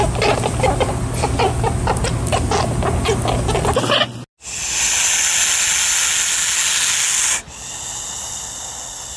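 A monitor lizard hissing loudly for about three seconds, starting about halfway through and followed by a fainter, steady hiss. Before it comes a quick run of short, sharp clicks.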